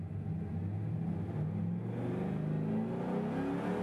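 Rebuilt Ford 351 Windsor V8 in a 1994 F-150, with GT40 heads, a Comp Cams camshaft and a mass-air-flow conversion, idling and then revved about halfway through, its pitch rising to around 4,000 rpm near the end. The ignition timing is not yet fully set.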